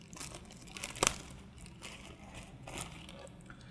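Clear plastic bag crinkling and crackling as a boxed radiosonde is pulled out of it, with one sharp crack about a second in.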